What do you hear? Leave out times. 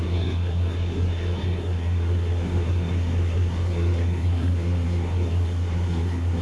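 Riverboat diesel engine running at steady cruising speed: a deep, even drone with no changes in pace.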